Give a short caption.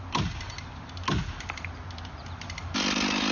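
A few sharp knocks.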